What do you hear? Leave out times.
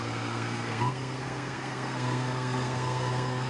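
Kubota DC-105X combine harvester's diesel engine running steadily.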